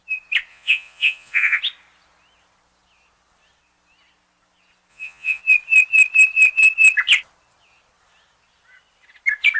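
Bird chirping in three short bursts of rapid repeated notes, the middle burst the longest and loudest.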